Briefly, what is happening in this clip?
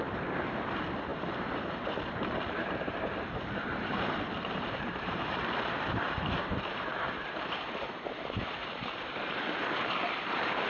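Skis sliding and scraping over packed snow, rising and falling in swells, with wind rushing over the microphone of a camera carried by a moving skier.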